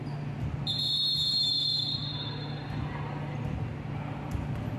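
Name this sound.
whistle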